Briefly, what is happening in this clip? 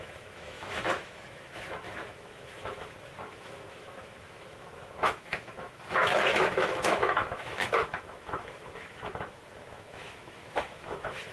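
Irregular scratchy rustling and light clattering from a battery-powered 'catch the mouse' cat toy: its wand sweeps under the nylon cover while cats pounce and paw at the fabric.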